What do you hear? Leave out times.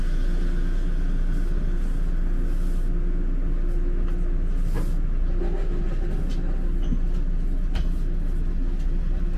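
Interior running noise of a 185 series limited express electric train moving slowly.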